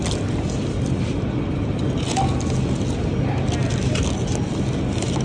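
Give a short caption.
Steady store background hum, with a few short knocks and rustles as groceries are handled and bagged at a self-checkout.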